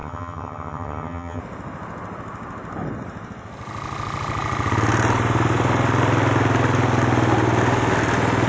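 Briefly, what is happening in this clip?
ATV engine running under way along a dirt trail.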